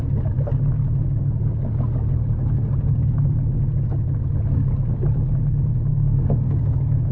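Outboard motor of a small dinghy running steadily under way, a continuous low drone.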